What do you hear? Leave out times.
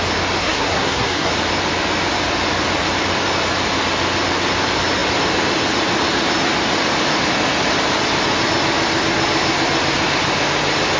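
Ship's engine-room machinery running: a loud, steady drone.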